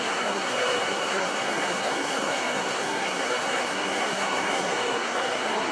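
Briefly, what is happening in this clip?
WSM-1300 slitting machine running at speed, printed plastic film winding over its rollers.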